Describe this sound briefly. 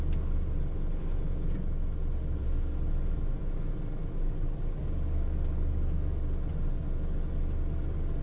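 Heavy truck's diesel engine idling, heard from inside the cab: a steady low rumble with a constant hum.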